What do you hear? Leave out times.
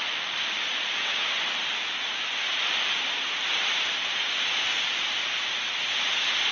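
Heavy rain with wind, pouring steadily onto corrugated metal roofs and a puddled concrete yard.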